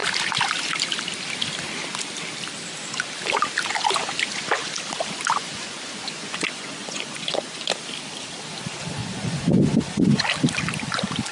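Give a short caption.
Small dog wading in shallow creek water: scattered light splashes and drips from its paws over a faint steady trickle of the stream.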